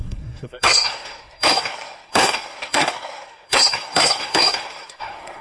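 Seven pistol shots fired in quick succession at steel targets, in an uneven rhythm with a short pause after the fourth. Several of the shots are followed by a faint metallic ring from steel plates being hit.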